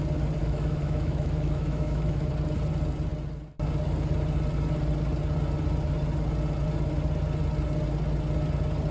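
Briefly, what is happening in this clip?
Scania L94UB city bus's DC9 five-cylinder diesel idling steadily, heard from inside the passenger cabin while the bus stands still.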